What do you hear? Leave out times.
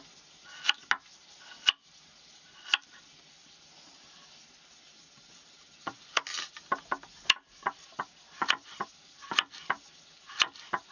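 Irregular sharp clinks and knocks of hard objects being handled.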